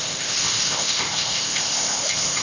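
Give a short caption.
Vegetables sizzling steadily on a hot flat iron griddle as they are stir-fried, with a few light clicks of metal spatulas.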